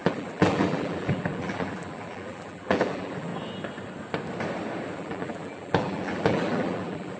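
Fireworks going off: about seven sharp bangs, each trailing a rolling echo, with crackling in between.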